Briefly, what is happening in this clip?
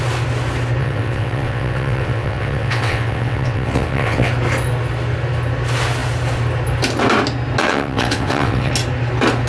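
Kitchen handling sounds.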